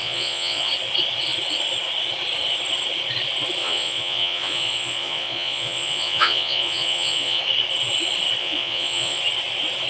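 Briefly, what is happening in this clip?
Steady high-pitched insect chorus with rapid pulsing chirps, broken by a few faint clicks.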